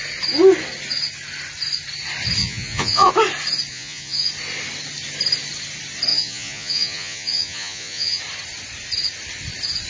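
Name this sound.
cricket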